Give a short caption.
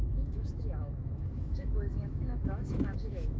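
Steady low engine and road rumble heard inside a car driving slowly in town traffic.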